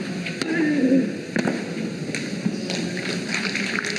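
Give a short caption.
A tennis rally on clay.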